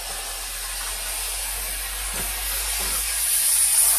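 Aerosol spray can sprayed in one long, steady hiss that stops near the end.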